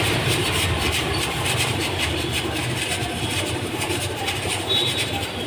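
Mustard seeds, cumin seeds and a dried red chilli frying in hot oil in a small steel kadai: a sizzle with many small, irregular crackles and pops. This is the tempering (popu) for rasam.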